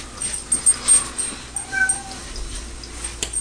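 A house cat gives one short meow about one and a half seconds in, among scattered footsteps and knocks from a handheld camera.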